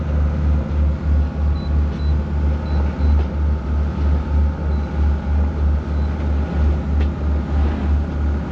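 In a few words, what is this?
boat engine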